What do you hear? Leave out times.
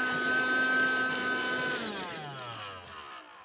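Sakura 12V car vacuum cleaner's motor running steadily as it cleans the car's floor carpet.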